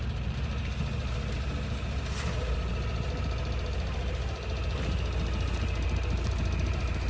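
Motorboat engine running steadily with a low, even throb, cutting in suddenly just after the start.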